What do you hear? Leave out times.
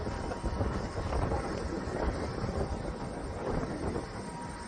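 Jet airliner engines running loud: a steady rumble with a faint whine.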